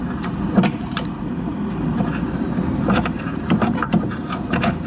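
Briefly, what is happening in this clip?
Handheld gas torch flame burning steadily against rusted, seized tailgate latch linkage to heat the pins free, with many sharp ticks and crackles scattered throughout.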